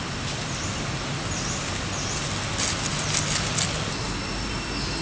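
Short high chirps from birds, a few times with gaps, over a steady outdoor hiss. Near the middle comes a brief burst of dry crackling rustles, the loudest sound, as from dry leaves being disturbed close by.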